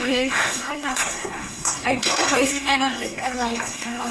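Stainless-steel serving bowls and spoons clinking, with a few sharp metallic knocks as food is scooped out of a large iron wok. People talk in the background throughout.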